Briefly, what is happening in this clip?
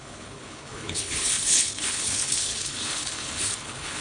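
Paratha frying in oil on a flat iron tawa.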